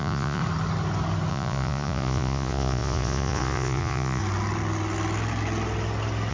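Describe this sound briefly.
Monster truck engines running loud and steady.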